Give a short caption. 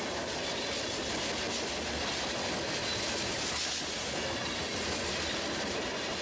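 Freight train cars rolling past, a steady loud rumble with the wheels clicking over the rails.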